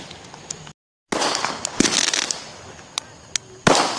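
Aerial fireworks going off: crackling stars, a bang about two seconds in, a couple of sharp cracks, and a loud bang near the end. The sound cuts out completely for a moment about a second in.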